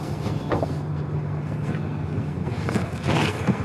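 A person climbing into a car's driver's seat, with a brief rustling shuffle a little past three seconds in. A low steady hum underneath stops about two-thirds of the way through.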